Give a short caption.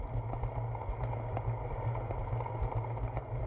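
Steady heavy rumble of wind buffeting a handlebar-mounted GoPro Hero 4 on a moving bicycle, mixed with tyre noise on a concrete path, with light ticks throughout.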